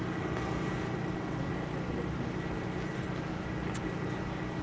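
A steady low hum with a thin, steady high tone above it, unchanging throughout.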